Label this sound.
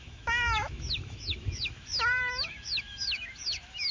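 chicks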